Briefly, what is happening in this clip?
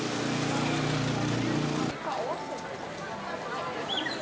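Street ambience with people talking.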